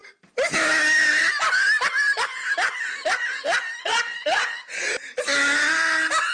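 Loud, high-pitched laughter: a rapid run of short 'ha' syllables, about three a second, then a longer held cry near the end.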